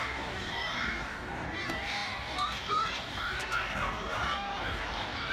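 Several girls' voices calling and shouting over one another during dodgeball play, with one sharp knock, likely the ball, about one and a half seconds in.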